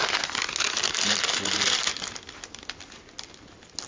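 Crinkling and rustling of handled packaging for about two seconds, then a few scattered light clicks.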